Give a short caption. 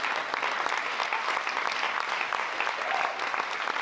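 Sustained clapping by many hands, with voices calling out over it several times.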